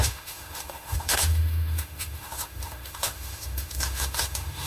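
Scissors snipping and picking at the plastic shrink-wrap on a boxed pencil set, with light crinkling of the film. A few scattered short snips and rustles, the clearest about one and a half seconds in.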